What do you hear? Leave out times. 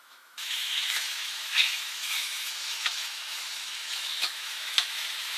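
A few sharp clicks and knocks.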